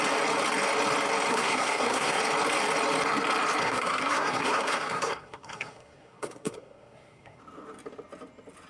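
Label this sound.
coffee grinder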